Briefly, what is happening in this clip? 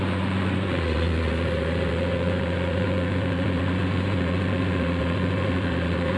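Komatsu PC200 amphibious excavator's diesel engine running steadily, heard close up, with a constant low hum and a steady higher tone over it.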